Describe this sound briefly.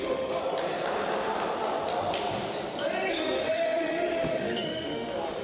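Handball game in an echoing indoor sports hall: the ball bouncing on the wooden court amid repeated short impacts, with indistinct voices of players and spectators.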